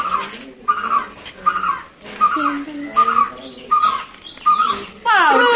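A person's voice imitating an animal: short calls repeated about every three-quarters of a second, then a louder, falling wail near the end.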